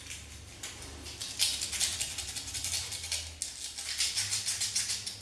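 Emery paper rubbing inside a CPVC pipe socket: quick, repeated scratching strokes as the groove inside the socket is sanded flat.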